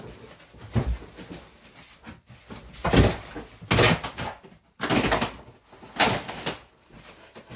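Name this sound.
cardboard tearing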